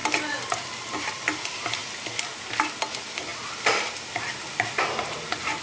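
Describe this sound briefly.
Minced garlic sizzling in hot oil in a nonstick pan, stirred with a spatula that clicks and scrapes against the pan.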